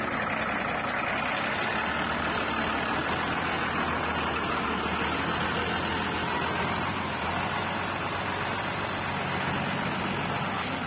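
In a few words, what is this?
truck engine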